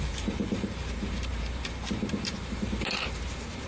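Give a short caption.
Small metallic clicks and clinks of an 11/32 socket tool spinning the stator lead nuts off the rear case of a GM CS144 alternator.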